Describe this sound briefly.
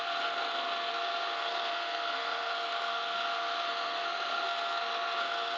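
Ikeda RM-1875 radial arm drill press spindle running at 1500 rpm, its top speed, with the power feed engaged. It gives a steady mechanical hum with a constant whine.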